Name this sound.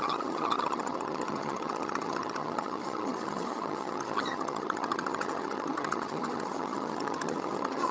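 knife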